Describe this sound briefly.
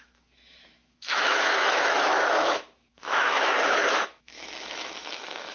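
Aerosol can of whipped cream spraying: two loud hisses.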